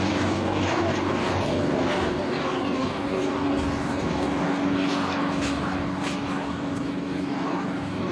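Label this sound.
engine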